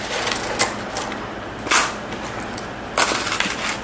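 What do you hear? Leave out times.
Loose coins clinking as change is put into a small coin purse: a few separate sharp clinks.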